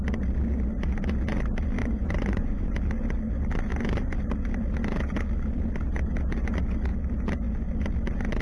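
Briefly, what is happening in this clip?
Wind buffeting and road vibration on a bicycle-mounted camera while riding: a loud, constant low rumble with many small rattles and knocks.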